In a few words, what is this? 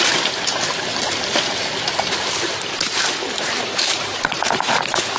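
stream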